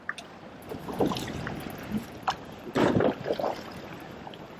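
Wind and choppy water slapping against a small fishing boat's hull, uneven, with a louder burst of noise a little past the middle.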